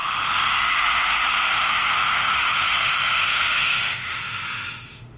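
A woman's lion's breath (simhasana): one long, forceful exhale through a wide-open mouth with the tongue stuck out, a loud breathy hiss. It holds steady for about four seconds, then weakens and fades out about five seconds in.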